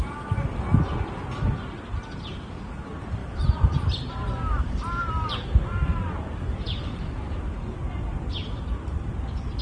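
Birds calling: two runs of harsh, repeated caw-like calls, one at the start and one about three and a half seconds in, and short, sharp, high chirps that fall in pitch, every second or two through the second half.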